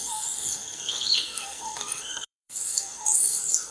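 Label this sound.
baby monkey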